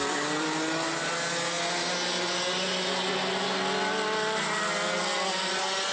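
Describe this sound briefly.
Racing kart engines revving high, several at once, their pitch climbing and dropping again and again as they accelerate and lift around the circuit. These are the two-stroke engines of junior clutch-class karts.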